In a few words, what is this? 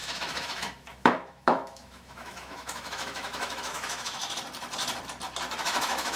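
scraping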